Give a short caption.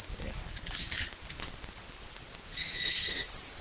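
A toy spring gun.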